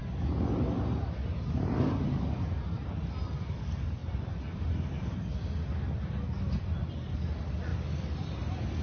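Steady low rumble of motor vehicles around a busy outdoor lot, with voices of people nearby heard about a half and one and a half seconds in.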